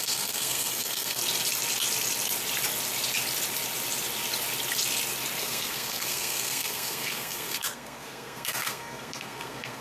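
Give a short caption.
Kitchen tap running steadily, the water splashing over a halved crab and the plastic cutting board as it is rinsed.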